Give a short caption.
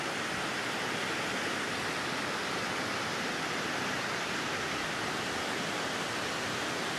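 Waterfall: a steady, even rush of falling water.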